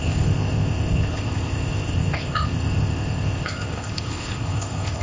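Diesel engine of a 16-tonne rough-terrain crane idling steadily, with a few light metallic clinks scattered through.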